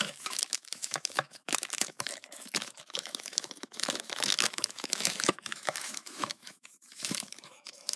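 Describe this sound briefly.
Plastic packaging crinkling and tearing as it is pulled open by hand, in irregular crackles with a few short pauses.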